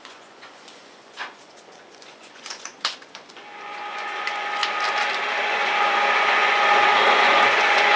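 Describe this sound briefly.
A few sharp clicks.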